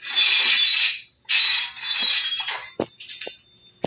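A dual-layer zebra roller blind being raised by its bead chain. There are two pulls, each about a second of chain and roller noise, then a few light clicks near the end.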